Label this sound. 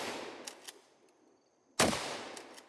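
shotgun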